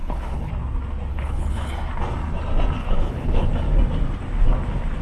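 Low, uneven rumble of a Ford half-ton pickup and the empty dump trailer it is towing, rolling slowly over a gravel lot.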